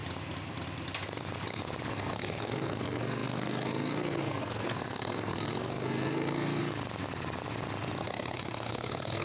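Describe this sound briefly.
V-twin motorcycle engine revving up and down over and over as the bike claws up a wet grassy slope with its rear tyre slipping.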